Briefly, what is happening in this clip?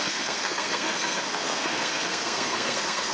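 Cars of a Union Pacific mixed freight train rolling past close by: a loud, steady rush and rumble of steel wheels on rail, with the clickety-clack of wheels over rail joints and a thin high wheel squeal riding over it.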